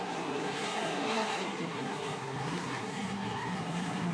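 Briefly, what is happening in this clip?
Dirt-track stock car V8 engines running hard at racing speed, loud and steady.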